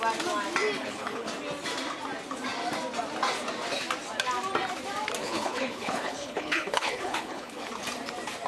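Many children's voices chattering at once over a meal, with scattered clinks of metal cups and cutlery against plates.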